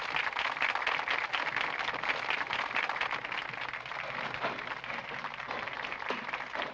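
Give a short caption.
Crowd applauding, dense clapping that slowly dies away.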